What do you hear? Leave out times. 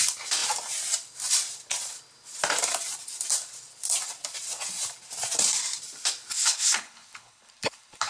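Cardboard sheets being handled and pressed together on a table: scattered taps and light scrapes.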